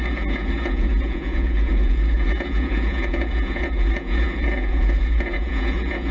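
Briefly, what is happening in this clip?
IMCA Hobby Stock race car's engine running, heard from inside the car, over a heavy low rumble.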